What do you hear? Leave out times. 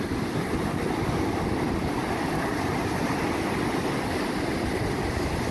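Ocean surf breaking and washing up the beach, with a strong wind buffeting the microphone in a steady noise heaviest in the lows.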